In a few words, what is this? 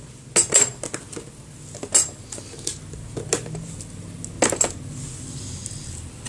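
plastic bottles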